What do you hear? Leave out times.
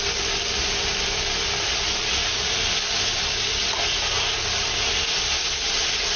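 Chicken, ginger, wood ear mushrooms and carrots sizzling steadily in a hot frying pan as they are stirred and tossed with a silicone spatula, with a few light scrapes and taps against the pan.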